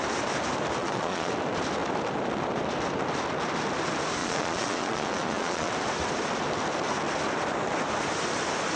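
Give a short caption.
Steady rush of wind over the microphone of a camera mounted on a moving motorbike, with the motorbike's running noise blended in and no distinct engine note standing out.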